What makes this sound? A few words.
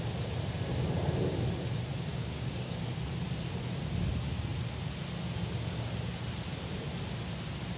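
wind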